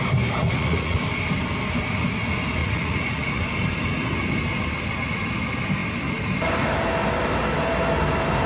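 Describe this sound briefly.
Frecciarossa 1000 (ETR 400) high-speed electric train moving away, its low rumble and a few wheel knocks over the rail joints fading under a faint steady whine.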